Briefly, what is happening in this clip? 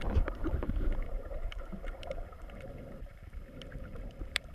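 Sea water heard from below the surface.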